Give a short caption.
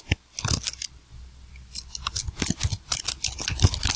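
Typing on a computer keyboard.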